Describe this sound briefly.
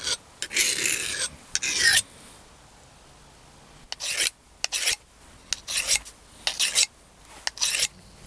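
A hand-forged steel hook knife being sharpened by hand with a file and hone.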